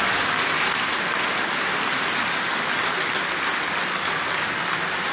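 Large crowd applauding steadily inside a church, the clapping easing off slightly toward the end.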